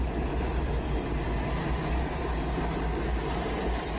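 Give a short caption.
Norfolk Southern freight train of autorack cars rolling by, a loud, steady rumble of wheels on rail.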